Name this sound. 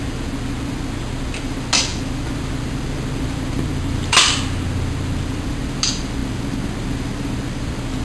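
shotgun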